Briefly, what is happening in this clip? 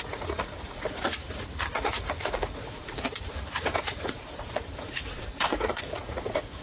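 Screwdriver undoing screws from the plastic cyclone assembly of a Dyson DC33 vacuum cleaner: irregular small clicks and scrapes of the tip and screws against the plastic.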